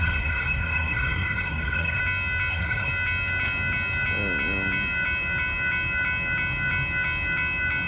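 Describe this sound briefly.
Double-stack intermodal freight cars rolling past on steel wheels, a loud low rumble, with the grade crossing's warning bell ringing steadily throughout.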